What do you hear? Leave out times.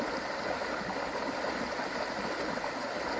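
Steady rush of flowing river water from the Wuhle, carrying a lot of water.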